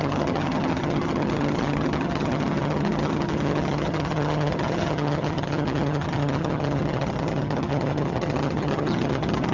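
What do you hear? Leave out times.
Space shuttle's rocket engines and solid rocket boosters during ascent: a steady, loud rumble of rocket exhaust.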